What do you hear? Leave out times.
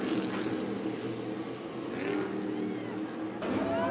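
Stadium Super Truck V8 engines racing past, revving up and down as the drivers accelerate and lift.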